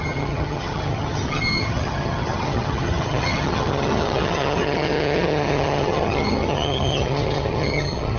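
Passenger train passing on the rails: a steady low rumble with the rolling noise swelling to its loudest about four and a half seconds in and then easing, short high wheel squeals here and there, and the level dropping suddenly near the end.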